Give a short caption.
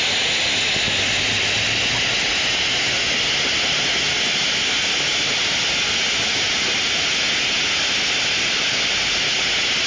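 Gold-rain volcano ground fountain firework spraying sparks with a loud, steady hiss.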